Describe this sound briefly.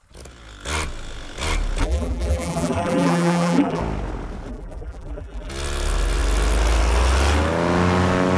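Paramotor engine and propeller at launch.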